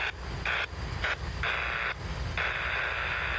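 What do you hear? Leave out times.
Norfolk Southern diesel locomotives running with a steady low engine rumble.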